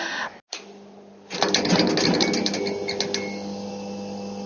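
A steady low mechanical hum starts about one and a half seconds in, with a scatter of clicks and a brief thin high tone in the next couple of seconds.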